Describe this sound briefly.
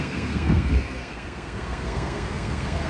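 Street ambience.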